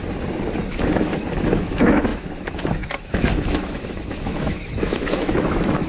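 Santa Cruz Megatower mountain bike rolling over a rough, stony trail: tyres crunching on stones and gravel, with a steady rattle and frequent knocks from the bike. There is wind noise on the microphone throughout.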